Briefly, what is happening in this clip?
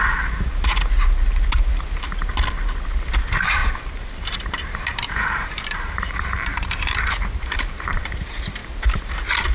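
Crampons and an ice axe scraping and clicking against icy rock in irregular strokes, over a low rumble of wind on the microphone.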